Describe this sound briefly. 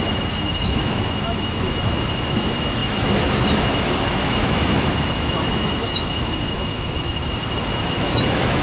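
Beach ambience.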